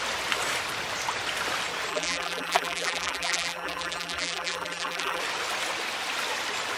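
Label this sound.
stream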